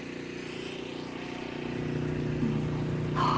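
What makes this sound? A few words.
engine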